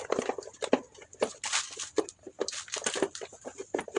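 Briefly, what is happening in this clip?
Plastic clicks, knocks and rattles as the stock air cleaner box of a Suzuki Raider 150 Fi is worked loose by hand and lifted out of the frame, in irregular scattered bursts.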